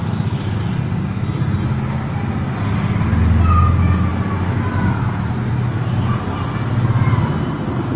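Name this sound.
traffic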